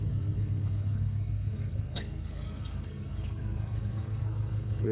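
Steady high-pitched chirring of insects over a low steady hum, with one faint click about two seconds in.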